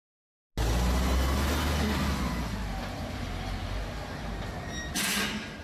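Police van engine running as the van drives off, its low rumble fading away. A brief loud burst of noise about five seconds in.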